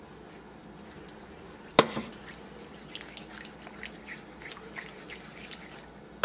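Cream poured into a skillet of simmering onion-and-broth sauce, then a wooden spoon stirring it, with light scattered ticks of the spoon against the pan. A single sharp knock about two seconds in, and another near the end.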